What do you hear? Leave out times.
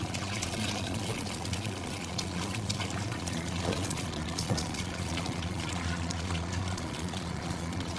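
Thick hot curry gravy being poured into a stainless-steel tray of curry.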